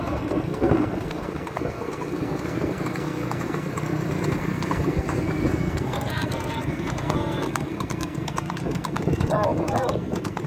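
A horse's hooves clip-clopping fast on asphalt as it pulls a wooden racing cart, over a steady rush of road and wind noise. A man's shouted call rises and falls about nine seconds in.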